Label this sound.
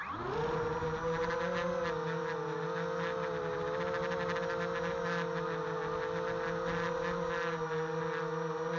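quadcopter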